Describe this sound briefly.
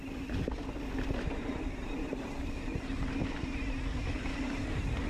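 Mountain bike riding fast down a dirt singletrack: tyres rolling and the bike rattling over the ground, with wind on the microphone.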